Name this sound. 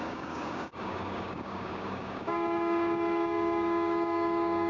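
boat horn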